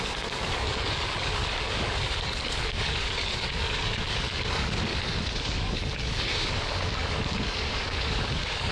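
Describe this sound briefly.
Wind buffeting the microphone of a camera moving along with cyclists on a gravel road.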